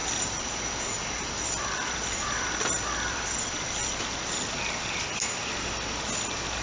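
Insects chirping in a quiet rural yard: short, high-pitched chirps repeating every second or so, with faint bird calls, over a low steady outdoor hum. A single sharp click sounds about five and a half seconds in.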